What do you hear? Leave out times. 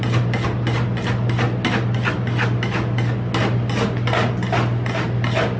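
Steady hum of a rolled-ice-cream cold plate's refrigeration.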